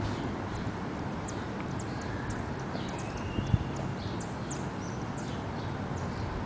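Steady outdoor background noise with many short, high chirps through the middle, and a single soft knock about three and a half seconds in.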